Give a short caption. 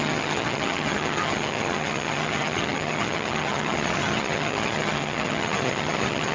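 A large waterfall in full flow: a loud, unbroken rush of falling water.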